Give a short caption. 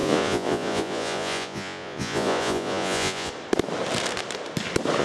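Fireworks going off in a dense, continuous stream of shots and small aerial bursts, bang after bang with no pause.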